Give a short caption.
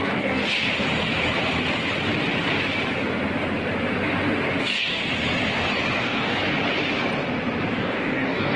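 Railway ballast tamping machine at work: steady engine and hydraulic noise.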